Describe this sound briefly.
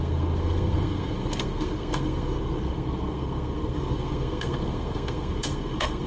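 Small screwdriver working screws out of the back cover of a Dell Inspiron 2350 all-in-one: scattered sharp clicks of metal on the screws.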